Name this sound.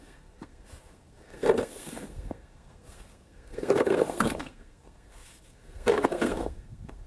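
snow shovel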